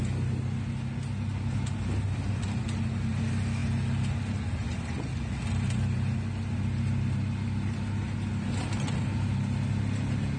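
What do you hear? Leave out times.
Owner-type jeep's engine running under way, heard from the driver's seat along with road noise.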